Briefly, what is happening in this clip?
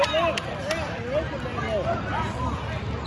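Basketball court sounds: sneakers squeaking on the hardwood floor in many short chirps and a basketball bouncing, over the chatter of spectators in the gym.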